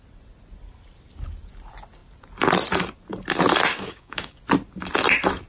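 A large red fluffy slime made with shaving foam being squeezed and kneaded by hand, squishing in several short, irregular bursts that begin about two and a half seconds in after a near-quiet start.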